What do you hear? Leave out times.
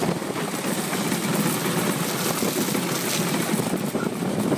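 Steel runners of a DN iceboat rumbling across the ice, mixed with wind rushing over the microphone.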